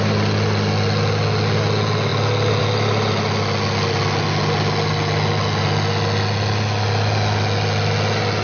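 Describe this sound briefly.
International farm tractor engine labouring under full load as it drags a pulling sled, its pitch held steady by the speed limit.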